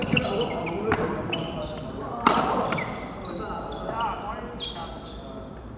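Sharp knocks of badminton play, rackets hitting shuttlecocks and feet on the wooden court, echoing around a sports hall, the loudest about two seconds in, with people talking.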